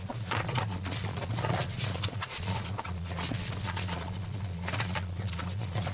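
Gloved hands working the lower VANOS solenoid free from an N55 engine, giving scattered small clicks and rustles, over a steady low hum.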